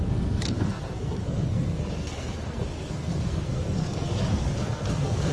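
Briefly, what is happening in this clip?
Wind buffeting the microphone over the wash of small waves against the rocks of a jetty, a steady rumbling rush that swells and eases.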